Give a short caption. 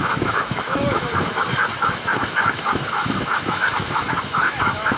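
A team of Greenland sled dogs running in harness: quick, rhythmic panting and footfalls in the snow over a steady hiss of the sled moving.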